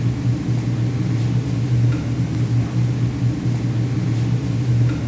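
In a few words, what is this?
hum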